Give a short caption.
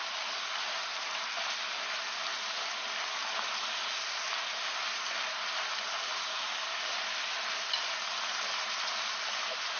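Meat and onion sizzling steadily as they fry in an electric hot pot, stirred with wooden chopsticks, with a few sharp clicks as the chopsticks knock against the pot.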